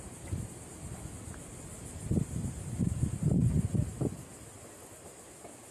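Steady high-pitched insect chorus in the background, with a cluster of short low thumps between about two and four seconds in.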